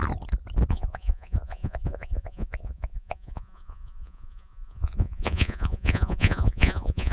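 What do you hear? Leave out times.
Close-miked wet mouth sounds and licking right on a handheld recorder's microphones: rapid clicks, smacks and slurps with a deep thud of breath and contact underneath.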